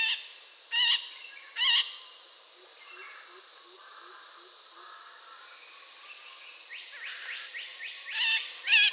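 Long-tailed parakeet (Andaman subspecies) giving short, wavering calls: three about a second apart near the start and three more near the end. A faint run of about six low notes comes in between.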